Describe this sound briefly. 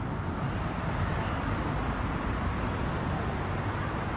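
Steady city road traffic: motor vehicles passing continuously.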